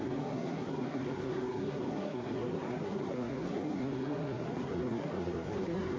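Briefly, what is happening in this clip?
Cabin noise of a Bombardier Q400 (Dash 8-400) turboprop in flight: a steady drone from its Pratt & Whitney PW150A engines and six-blade propellers, with a constant low hum underneath.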